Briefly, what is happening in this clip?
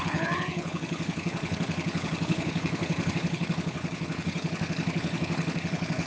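Engine of a motorized outrigger boat (bangka) running steadily under way, a constant hum with a rapid, even beat.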